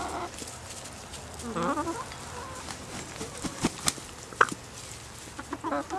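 Pet hens clucking and giving short, wavering calls while pecking grapes from a hand, with a few sharp clicks between three and a half and four and a half seconds in.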